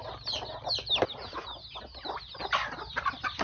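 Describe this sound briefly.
Chicks peeping constantly in short, high, downward-sliding chirps, with a hen clucking lower beneath them and a few sharp clicks.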